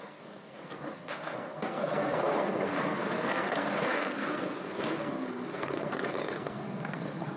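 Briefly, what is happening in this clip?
Skateboard wheels rolling over rough concrete, with several sharp clacks of the board hitting the ground.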